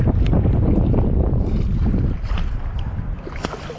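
Wind buffeting the microphone over choppy water lapping and splashing close by. The wind eases a little over two seconds in, leaving small splashes and drips.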